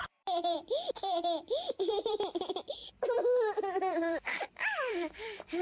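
Kitten crying out in a quick run of short, high, squeaky calls like "hey, hey", several a second, with brief breaks between runs.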